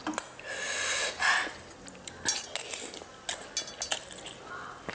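Metal cutlery clinking and scraping against a stainless steel bowl and plate as instant noodles are scooped up and eaten, with a few hissing slurps.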